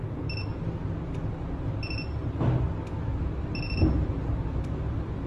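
A DIY battery spot welder's control board gives a short high beep each time its button is pressed to step to the next welding mode. There are four beeps, about one and a half seconds apart, each following a faint button click, with a couple of dull handling bumps between them.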